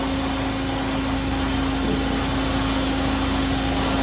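Steady mechanical hum with a constant mid-pitched tone, from the ground hydraulic and electrical power running a parked Lockheed F-104 while its flight controls are worked.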